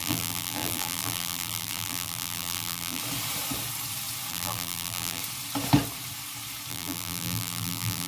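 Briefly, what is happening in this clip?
Onions, diced meat and sliced green peppers sizzling in a frying pan while a wooden spoon stirs them.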